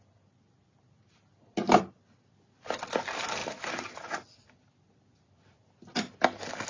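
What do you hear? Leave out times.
Plastic bags and cardboard packaging handled while unboxing a soldering station: irregular crinkling and rustling of plastic wrap, with sharp clicks and knocks as parts and box flaps are moved.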